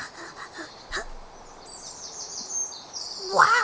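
Forest ambience: a steady soft hiss with a run of high bird chirps in the middle. A single click comes about a second in.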